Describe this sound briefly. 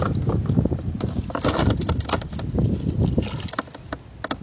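Wind buffeting the microphone in gusts, with scattered sharp clicks and rustles as a cast net and caught fish are handled over a plastic basket.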